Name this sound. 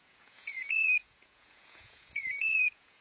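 beeper collar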